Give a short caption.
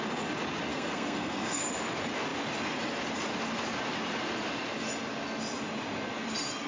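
Union Pacific autorack freight cars rolling past: a loud, steady rumble of steel wheels on the rails, with scattered clicks and rattles as the wheels pass over the rail joints.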